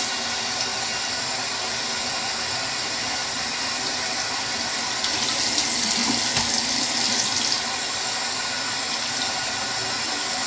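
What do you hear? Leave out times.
Bathroom sink tap running steadily into the basin.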